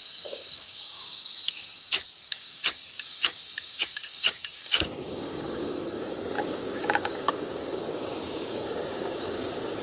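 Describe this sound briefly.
A backpacking canister gas stove is lit.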